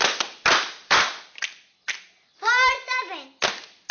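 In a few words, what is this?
hand clapping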